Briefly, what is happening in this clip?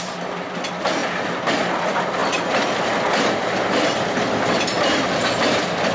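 Diesel locomotives of a freight train rolling slowly past, engines running and wheels on the rails.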